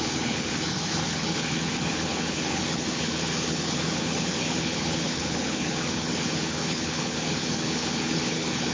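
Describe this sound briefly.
Light propeller aircraft's engine and propeller droning steadily, heard from inside the cabin in cruise, with a constant rush of air over the airframe.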